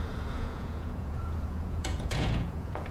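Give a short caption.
Door sounds.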